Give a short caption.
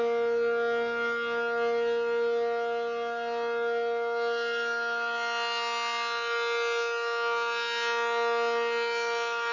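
ACA P-50 rotating outdoor warning siren sounding a steady alert tone at full speed during a test. It grows louder and brighter as the horn swings toward the listener and eases off as it turns away.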